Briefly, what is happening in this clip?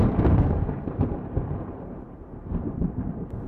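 Thunder.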